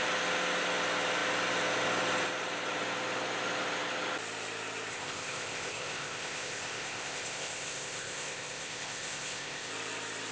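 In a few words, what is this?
pressure washer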